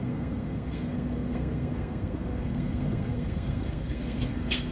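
Diesel engines of a standing passenger train idling: a steady hum with one held tone over a low rumble. A brief sharp click comes about four and a half seconds in.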